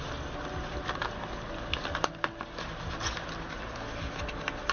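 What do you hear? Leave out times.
Irregular light clicks and taps of hard plastic: a clear blister pack and a plastic punch-needle applicator and needle tubes being handled.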